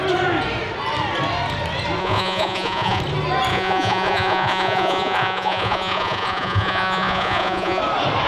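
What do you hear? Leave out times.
Live sound of a basketball game in an arena: a crowd's many overlapping voices and shouts, with a basketball bouncing on the hardwood court as players dribble.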